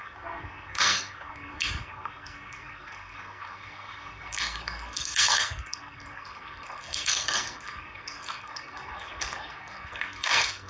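Plastic wrapping on a pack of boxed milk crinkling and crackling in short, sharp bursts, about eight in all, as hands pull it open and work a carton free.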